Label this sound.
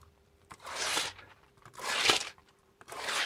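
tape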